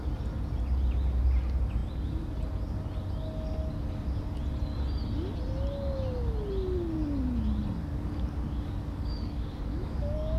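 Tortoiseshell cat's long, low threat yowls: one about five and a half seconds in that rises, then slides down over about two seconds, and another starting near the end that is held, then falls. An angry warning to the other cats to keep away from the food. Birds chirp faintly throughout.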